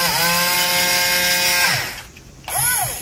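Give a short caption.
Small hobby robot arm's electric joint motors whining in about a dozen short bursts as the arm moves and closes its gripper on a cube. Each burst rises in pitch as a joint starts and falls as it stops, with brief pauses between moves.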